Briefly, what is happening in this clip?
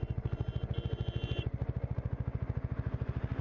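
Bajaj Dominar 400's single-cylinder engine idling with an even, rapid pulse while the motorcycle stands still.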